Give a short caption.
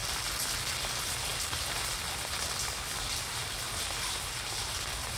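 Steady rain, individual drops ticking on an umbrella and on the wet pavement, over a faint low hum.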